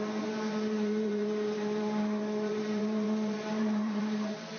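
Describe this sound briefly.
Electric sander running steadily on a countertop being refinished after a repair, a constant motor hum.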